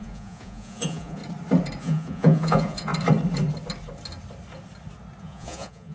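Clicks and knocks of metal parts being handled: a steel exhaust pipe flange and bolt bumping against a mounting bracket while being lined up. A single knock comes about a second in, then a cluster of them over the next two seconds, and it goes quieter near the end.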